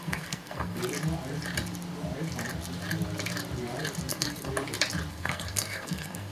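A cat chewing on a whole chick: faint, irregular wet crunches and bites as it works the bones and flesh with its back teeth.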